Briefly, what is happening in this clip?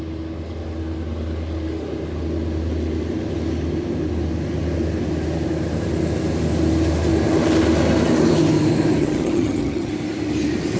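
TCDD DE 24000-class diesel-electric locomotive approaching and passing at the head of a freight train of tank wagons, its engine drone growing steadily louder.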